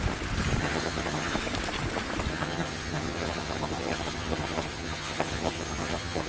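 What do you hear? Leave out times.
Winter storm precipitation pattering steadily onto the woods, a dense hiss of fine ticks. A few faint, short high chirps come through now and then.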